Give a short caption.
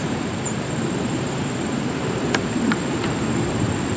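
Steady high-pitched insect chorus, a constant trill, over a low, even rumble, with a few faint ticks.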